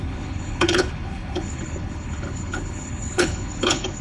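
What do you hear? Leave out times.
Irregular metallic clicks and clinks of a small wrench on the nut of an inverter's battery-cable terminal as the nut is tightened, about nine in all, over a steady low hum.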